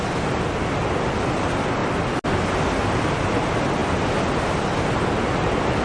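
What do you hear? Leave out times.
Steady rush of water pouring over Niagara's Horseshoe Falls: a dense hiss over a deep rumble.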